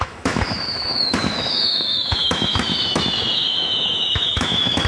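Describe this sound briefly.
Aerial fireworks display: shells burst with sharp bangs, and each of the first few bangs trails off.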